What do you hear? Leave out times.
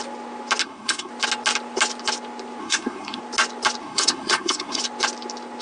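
A knife chopping zucchini trimmings into thin strips on a plastic cutting board.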